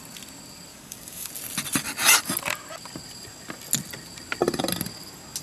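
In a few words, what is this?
rooster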